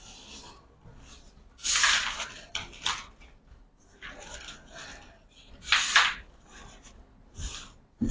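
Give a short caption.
Playing cards sliding and rubbing across a tabletop as hands sweep a spread of face-down cards together and gather them into a pile, in a series of short swishes.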